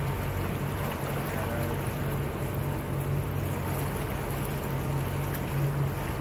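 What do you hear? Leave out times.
Small motorboat's engine running steadily at low cruising speed, a low even hum, with water washing along the hull.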